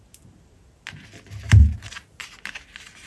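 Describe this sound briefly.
Hand disassembly of a Springfield Echelon 9mm pistol.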